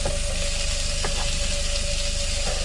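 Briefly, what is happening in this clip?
Vegetarian burgers frying in a Ridge Monkey pan: a steady sizzle, with a few light clicks of a utensil against the pan and a faint steady hum underneath.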